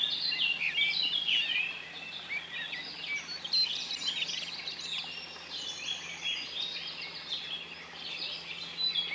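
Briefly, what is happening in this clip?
Dense chorus of many songbirds singing and chirping at once, with a faint steady low hum underneath.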